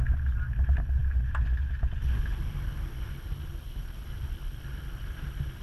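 Low rumble of a van driving on a gravel road, engine and tyre noise, with a few light clicks. About two seconds in, it gives way to a quieter, steady low rumble.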